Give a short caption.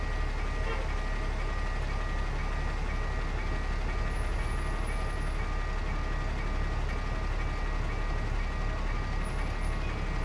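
A level-crossing warning signal sounds a steady run of rapid, even beeps.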